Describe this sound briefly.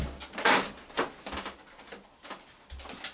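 Irregular small plastic clicks and taps as tiny two- and three-pin wire-harness connectors are fiddled into their sockets on an Epson WF-R5690 printer, with a couple of soft low bumps against the casing.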